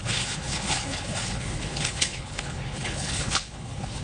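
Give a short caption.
Dry-erase marker drawing on a whiteboard: a run of short, irregular scratchy strokes, over a steady low hum.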